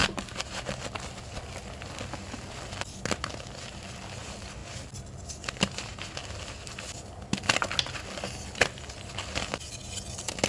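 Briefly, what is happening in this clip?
Hands crushing and crumbling blocks of reformed gym chalk into powder: a run of irregular crisp crunches and crackles.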